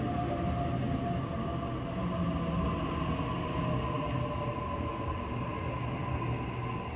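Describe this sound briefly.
Sydney Trains double-deck electric train braking into the platform: its motor whine falls steadily in pitch as it slows.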